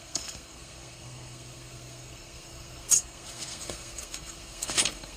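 A few light metallic clicks and clinks as small steel gearbox parts and shims are handled on an AM6 engine's gear shafts, the sharpest about three seconds in and a small cluster near the end.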